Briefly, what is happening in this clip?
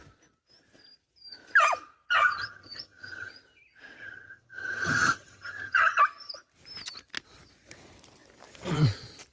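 Hunting dog barking at game holed up in a burrow: short, high barks in clusters of two or three, about four clusters, with a dull low thump between them.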